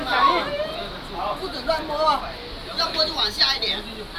Tourists from China, Sound of the waves, The weather is very hot
Taitung County, Taiwan